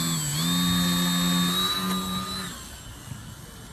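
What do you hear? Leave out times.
Electric motor and 10x4.5 propeller of a small foam RC plane spinning up with a rising whine, holding a steady high whine with a brief dip in pitch.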